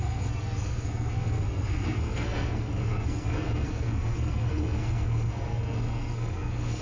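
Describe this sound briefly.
Inside an MTR Kwun Tong Line M-Train car (A213), a steady heavy rumble of the train running on the rails.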